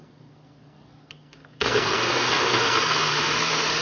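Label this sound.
blender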